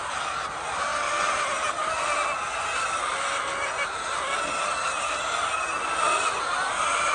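Large flock of white laying hens clucking continuously, many calls overlapping into a dense chatter. There is one sharp click at the very start.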